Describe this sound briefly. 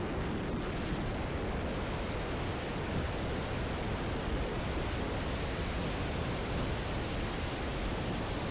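Loud, steady wind rush on the microphone of a rider on a moving Vespa scooter.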